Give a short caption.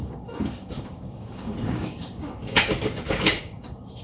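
Car door of a 1984 AMC Eagle being opened and shut: two pairs of sharp clunks.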